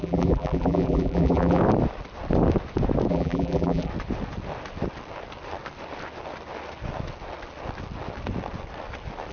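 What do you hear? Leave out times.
Wind buffeting the microphone in uneven gusts over the footfalls of a quarter horse walking on a dry dirt trail, with a string of light clicks from the hooves.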